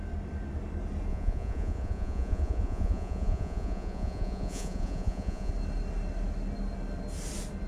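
Train rolling past with a heavy, steady low rumble of wheels on rail. Two short sharp hisses come about four and a half seconds and seven and a half seconds in.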